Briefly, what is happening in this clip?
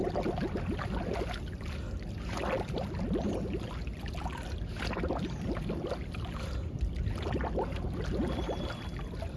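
A swimmer doing bubble bobbing: head dipping under the water and coming up again.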